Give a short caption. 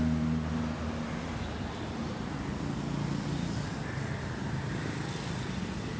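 City street traffic.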